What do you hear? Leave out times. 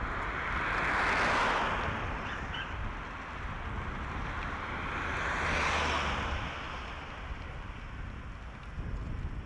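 Steady wind rumble on the microphone with road noise from moving along a street, and passing cars each rising and falling in a whoosh.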